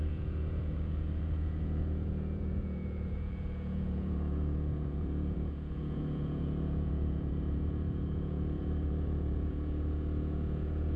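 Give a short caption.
Honda Winner X motorcycle engine running under way, a loud steady drone whose pitch drifts up and down a little.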